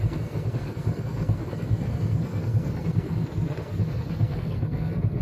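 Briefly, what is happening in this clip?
Metre-gauge Haine-Saint-Pierre steam locomotive running along the line, heard from its cab: a steady running rumble with steam hiss and wheels on the rails.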